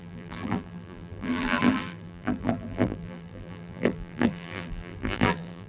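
Slime being handled and put back into its tub on a wooden table: a short soft squishing rustle about one and a half seconds in, then a series of sharp clicks and knocks from the tub and lid, the loudest near the end.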